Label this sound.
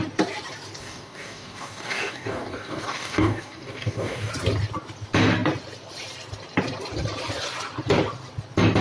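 spatula stirring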